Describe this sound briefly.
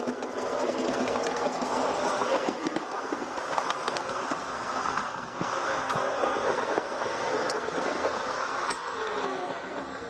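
Miniature ride-on train running along its track.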